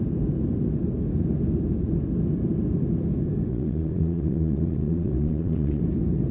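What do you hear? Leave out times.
Jet airliner's engines at takeoff thrust with runway rumble, heard inside the cabin during the takeoff roll.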